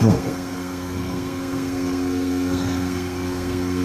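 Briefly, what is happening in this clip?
Steady low electrical hum.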